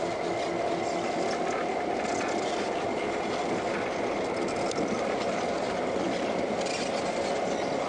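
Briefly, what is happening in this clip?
Diesel train of Western Maryland-painted streamlined cab units passing close by, with steady engine and wheel-on-rail noise and scattered clicks from the wheels.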